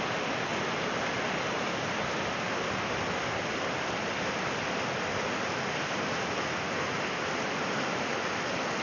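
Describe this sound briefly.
Steady rushing of a mountain stream, an even, unbroken wash of water noise.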